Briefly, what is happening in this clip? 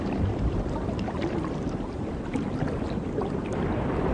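Soft underwater ambience: a low, steady watery rush with scattered faint clicks.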